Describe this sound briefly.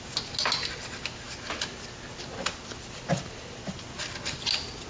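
Scattered, irregular light clicks and taps of hand tools and spark plugs being handled during a spark plug change.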